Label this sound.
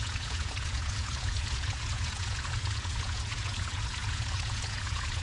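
water pouring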